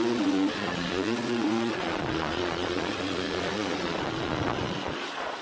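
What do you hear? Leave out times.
GasGas motocross bike engine under hard riding, its pitch repeatedly climbing and falling as the rider works the throttle through the gears.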